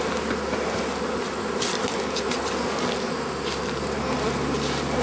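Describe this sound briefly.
Swarm of honeybees buzzing around an open hive.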